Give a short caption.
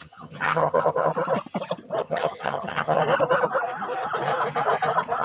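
A group of white domestic geese calling together at close range.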